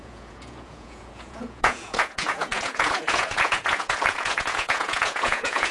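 Audience applauding: a faint room hum, then many people start clapping together about two seconds in and keep going.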